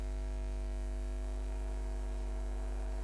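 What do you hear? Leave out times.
A steady low hum with a stack of even overtones, unchanging throughout.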